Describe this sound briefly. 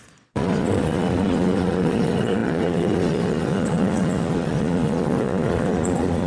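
Birds chirping and calling over a faint steady background hum.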